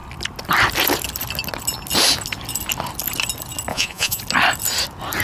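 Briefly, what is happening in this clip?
Metal bracelets and chains jangling and steel plates clinking lightly as food is eaten by hand, with a few louder short rustling sounds.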